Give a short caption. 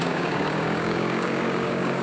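Ultralight aircraft engine and propeller running in flight, heard from on board with steady wind noise.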